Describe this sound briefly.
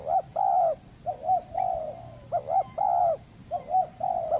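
Spotted dove cooing over and over, one phrase after another with short pauses between them.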